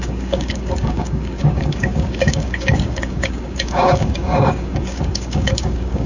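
A thin wooden stick stirring sourdough starter, fresh flour and water, in a glass jar: soft, irregular scraping and tapping against the glass, with a few louder knocks in the middle.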